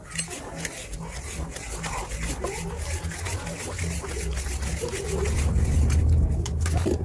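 Plastic plumbing parts being handled: a blue plastic cap rubs and clicks against a chrome fitting, with a low rumble growing and one sharp click near the end.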